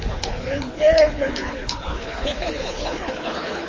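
Distant voices of footballers and spectators calling out across an open pitch, with one voice louder about a second in, over a low rumble.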